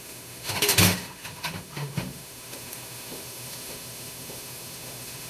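Vegetables frying in butter in a pan, sizzling steadily. About half a second in there is a louder clatter, followed by a few lighter knocks.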